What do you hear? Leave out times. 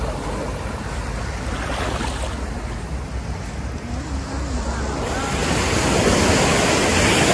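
Small waves breaking and washing up a sandy beach, with wind rumbling on the microphone.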